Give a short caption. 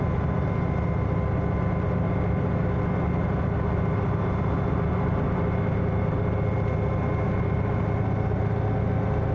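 Inside a 2011 New Flyer D60LFR articulated bus at freeway speed: its Cummins ISL9 diesel and Allison B500R automatic transmission run with a steady drone and a few steady whining tones over road and tyre noise.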